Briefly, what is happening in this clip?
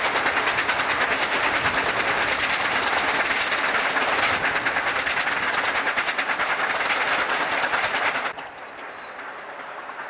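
4-8-4 steam locomotives working upgrade, a dense rapid stream of exhaust beats and train running noise.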